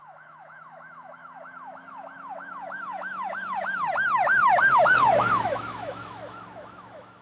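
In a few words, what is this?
siren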